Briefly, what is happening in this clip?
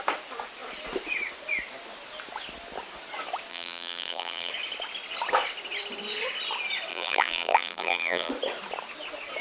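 Farmyard birds calling: chickens clucking among many short chirps.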